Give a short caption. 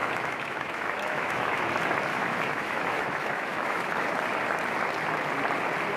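Audience applauding.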